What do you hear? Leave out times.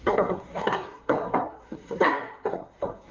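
Wooden boards, walnut among them, knocking and clattering against one another as they are pulled out of and set back into a pile of hardwood offcuts. The knocks come irregularly, one after another.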